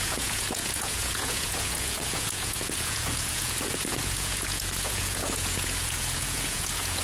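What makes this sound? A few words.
rain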